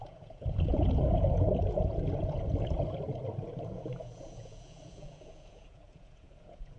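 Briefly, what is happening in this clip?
Scuba regulator breathing heard underwater.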